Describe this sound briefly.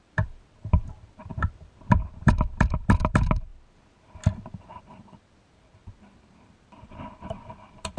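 Screwdriver and pressed-steel Tonka toy body parts clinking and knocking together during disassembly, with a light metallic ring.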